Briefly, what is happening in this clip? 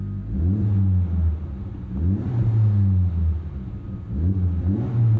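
Honda Civic Type R FL5's turbocharged 2.0-litre four-cylinder idling through an MRT Street Race straight-through axle-back exhaust.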